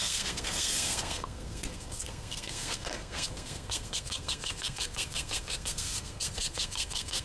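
Felt-tip marker drawing quick short strokes on paper, a faint run of light scratches about three or four a second, as short fur lines are sketched in.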